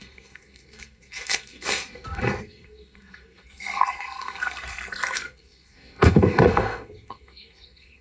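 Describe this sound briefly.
Crinkling and tearing of a small foil-and-paper medicine packet being handled and opened: an irregular crackle with short pauses.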